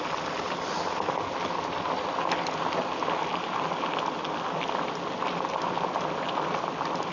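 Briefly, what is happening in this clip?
Light rain (drizzle) falling steadily as an even hiss, with scattered sharp ticks of drops.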